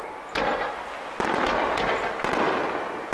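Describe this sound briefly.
Aerial fireworks display.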